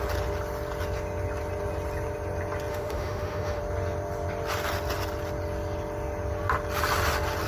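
Steady drone of a small motor running, with a plastic bag rustling and a single sharp click about six and a half seconds in.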